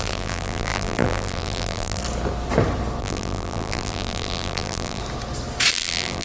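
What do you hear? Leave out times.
Serving spoon working guacamole out of a bowl onto a plate: two light knocks.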